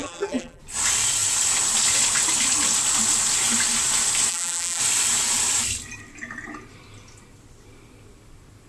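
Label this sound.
water tap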